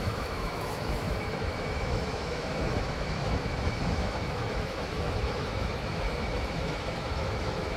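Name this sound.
traffic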